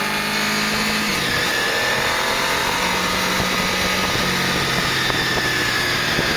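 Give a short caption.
Honda VFR800 V4 motorcycle engine under way, its pitch rising and falling repeatedly as the throttle is rolled on and off and gears change, over steady wind noise.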